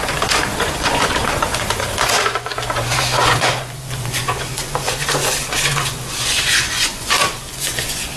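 Sizzix Big Shot die-cutting machine being hand-cranked, running an embossing folder with cardstock through its rollers: a run of small clicks with a few sharper clicks, and a low hum partway through.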